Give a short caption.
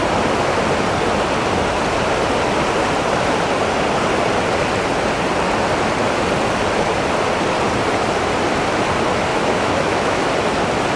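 Fast mountain creek rushing steadily over rocks and riffles.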